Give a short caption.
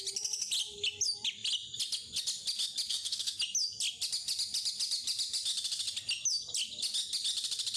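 Long-tailed shrike (cendet) singing a loud, fast, unbroken stream of high chattering notes and short whistled glides.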